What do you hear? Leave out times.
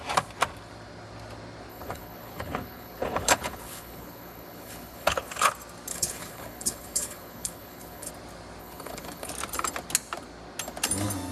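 Hands plugging wiring-harness connectors together and handling a car stereo head unit: scattered plastic clicks, knocks and rustles.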